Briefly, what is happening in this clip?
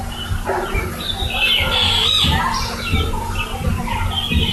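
Birds chirping in the background over a steady electrical hum.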